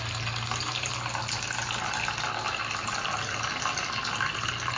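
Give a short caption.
Water running from a tap into a plastic water scoop held under it, splashing and spilling over into a basin below. A few knocks of plastic being handled come first.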